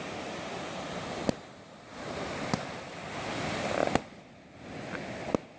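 Balloons popping: four sharp pops, roughly one every second and a half, over a steady rush of surf and wind.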